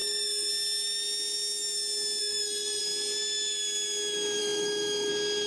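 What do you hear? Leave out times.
Running Wen 3403 single-stage dust collector drawing air into an open 4-inch duct, where a handheld anemometer is held in the airflow. The air rushes in with a steady whistle, and higher tones drift slowly lower as the measured air speed falls a little.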